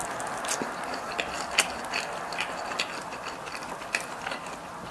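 Close-miked chewing of meat with wet mouth smacks and sharp clicks at irregular times, one of the loudest just before the end, over a steady hiss.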